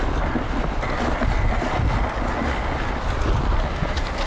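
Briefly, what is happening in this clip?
Electric mountain bike being ridden over a trail, heard from a chest-mounted camera: steady tyre rumble and wind on the microphone, with the frame and parts knocking over bumps. A thin high whine comes and goes several times.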